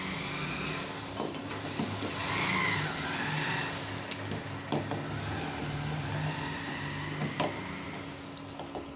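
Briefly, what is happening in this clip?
Fingers working rice flour and grated coconut together in a steel bowl, with a few light clicks against the bowl, over a steady low background hum.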